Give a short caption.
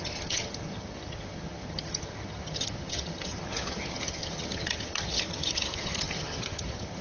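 Wooden matches and cardboard matchboxes handled in nitrile-gloved hands. There are three short rustling, scraping bursts as matches are slid out of their boxes into a hand, a few sharp clicks, and later many light clicks and taps of match sticks against each other.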